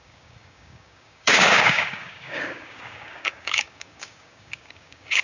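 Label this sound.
rifle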